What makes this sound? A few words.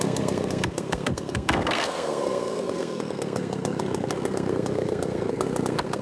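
chainsaw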